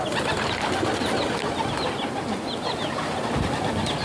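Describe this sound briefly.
Domestic pigeons cooing.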